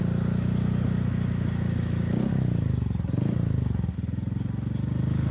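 Honda PCX 150 scooter idling steadily through a Robi1 aftermarket muffler, the exhaust note soft and smooth rather than deep and bassy. The softness comes from the muffler's glasswool packing having blown out and its inner baffle having come loose.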